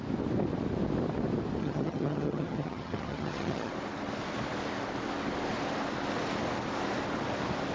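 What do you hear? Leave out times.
Wind buffeting the microphone and water rushing past the hull of a small boat under way, a steady noise.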